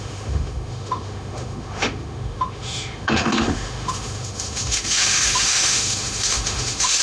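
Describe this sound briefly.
Plastic food wrap crinkling in irregular bursts while raw beef is handled.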